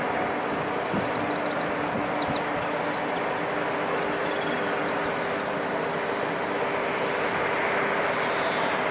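Steady industrial roar from the nuclear power station's plant, with several steady low hums running through it. A small bird chirps in quick repeated series over it in the first half.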